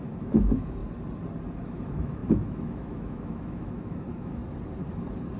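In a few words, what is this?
train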